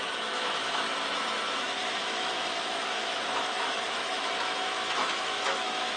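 Splashers toy fishing game running: its small electric motor and plastic gears turn the pond with a steady mechanical whirr, with a faint tick or two near the end.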